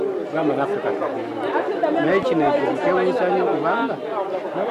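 A man talking, with other people's voices chattering around him; the sound cuts off abruptly just before the end.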